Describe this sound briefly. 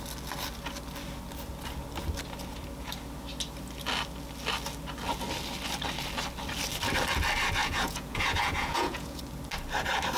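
Kitchen knife slicing a rolled cabbage kimbap on a wooden cutting board.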